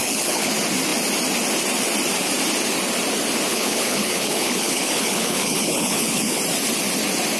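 Steady rush of sea waves breaking and washing over a rocky shore, an even noise with no distinct events.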